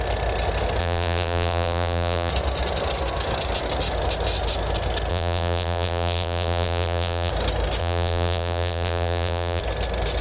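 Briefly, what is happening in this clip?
Freight train rolling past: steel wheels clicking and clattering over the rails over a steady low rumble.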